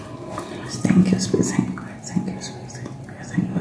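A woman's voice murmuring very quietly, far below her normal talking level, in short broken snatches.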